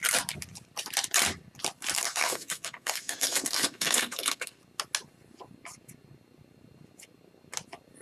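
Foil wrapper of an Upper Deck hockey card pack being torn open and crinkled in the hands, a dense crackling rustle for about five seconds. After that only a few faint ticks.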